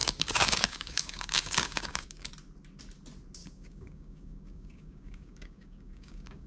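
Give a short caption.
Foil trading-card booster pack being torn open.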